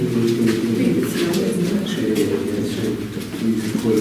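Indistinct, muffled voices of people talking, with scattered footsteps on a hard floor.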